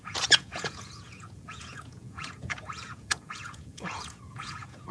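A spinning reel working against a hooked fish: irregular short rasps and sharp clicks from the drag and reel as line is given and taken back.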